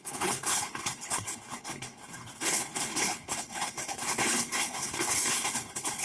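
Rapid, irregular clicking and rattling of metal as a hand works at the ignition opening of a round convection kerosene heater, lighting its wick.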